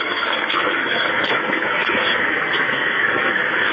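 A 4x4 off-roader's engine running at low speed on a rough dirt track, a steady noise with a few faint clicks and knocks.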